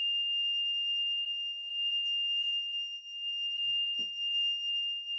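Fire truck cab warning buzzer sounding one continuous, unbroken high-pitched tone, with a couple of dull knocks about four seconds in.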